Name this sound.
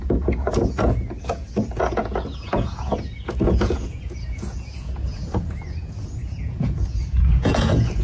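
solar panel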